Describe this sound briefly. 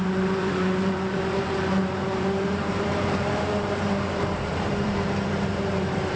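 Claas Jaguar 980 forage harvester chopping corn under load, with the Fendt tractor pulling the forage box running alongside: a loud, steady machine drone with a held whine on top.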